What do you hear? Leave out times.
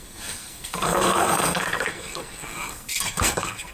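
Plastic toy excavator pushed by hand across a wooden tabletop, its plastic wheels, including a 3D-printed replacement, rolling with scattered clicks and rattles.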